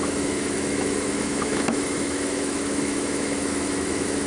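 A steady machine hum with an even rushing noise, as from a small motor running, and one sharp click about two seconds in.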